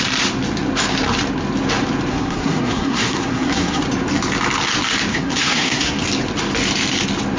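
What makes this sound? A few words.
lettuce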